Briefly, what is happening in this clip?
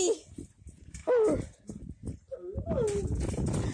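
Three short, high-pitched wordless cries with gliding pitch, over close-up rustling and knocking.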